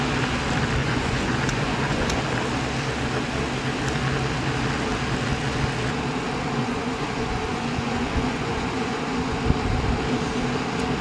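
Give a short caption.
Steady wind rush and tyre-on-asphalt road noise picked up by a bicycle-mounted camera moving at about 30 km/h in a bunch of road bikes.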